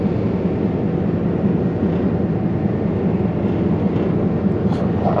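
Heavy truck's diesel engine idling steadily, a constant low hum.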